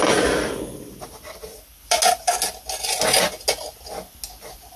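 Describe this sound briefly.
Small steel parts handled and clinking against a metal plate on a workbench.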